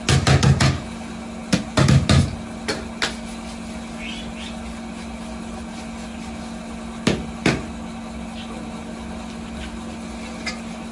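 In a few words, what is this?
hammer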